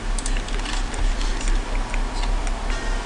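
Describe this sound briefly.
Computer keyboard keystrokes and clicks, a few scattered light taps, over a steady low hum.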